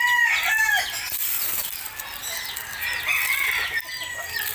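Rooster crowing: one crow trails off about a second in, and a second, fainter call from the birds follows a little past three seconds.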